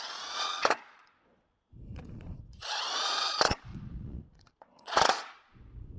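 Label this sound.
electric screwdriver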